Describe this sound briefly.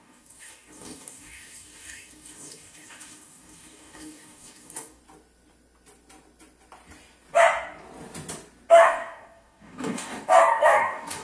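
Kitchen tap running water over an onion being rinsed at the sink.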